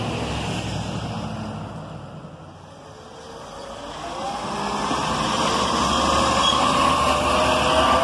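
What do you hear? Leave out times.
Crane Carrier (CCC) garbage trucks driving by on a street: engine and road noise swell as one truck passes and fades.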